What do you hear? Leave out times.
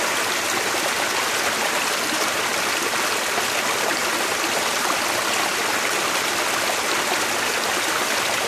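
Small forest waterfall on a stream, water pouring over rocks in a steady rushing splash.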